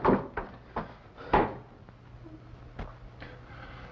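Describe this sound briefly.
A quick run of wooden knocks, bangs and clatters.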